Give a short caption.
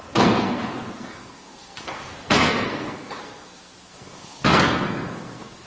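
Break falls: people landing on a mat, a series of slaps and thuds. Two lighter landings come first.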